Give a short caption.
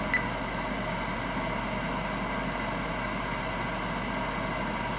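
A few sharp plastic knocks and clatters.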